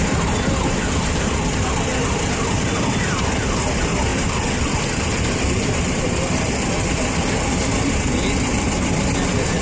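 Passenger train running past a railway level crossing, a steady dense rumble throughout. Over the first half a repeating, siren-like rising tone sounds above it, fading out about five and a half seconds in.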